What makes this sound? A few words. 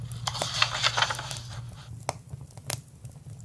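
fire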